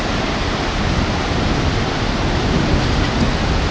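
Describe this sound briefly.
Steady rushing noise: the river's rapids in the gorge below, with wind buffeting the microphone.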